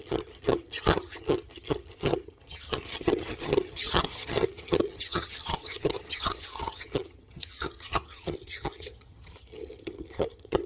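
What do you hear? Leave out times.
Crushed clear ice crunched between the teeth in rapid, continuous crackling bites, close to a clip-on microphone.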